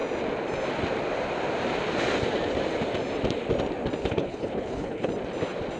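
Airflow of paraglider flight buffeting the camera's microphone: a steady rough rush with uneven, gusty low rumble.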